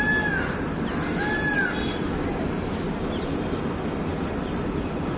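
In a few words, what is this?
peacock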